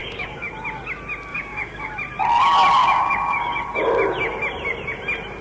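Bird calls: a rapid series of short high chirps, about five a second, with a longer honk-like call starting about two seconds in.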